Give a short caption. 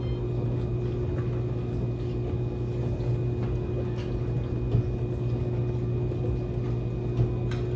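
A steady low electrical hum from a running appliance, with a few faint clicks and taps.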